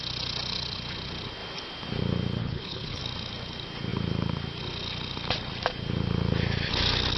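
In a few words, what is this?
cat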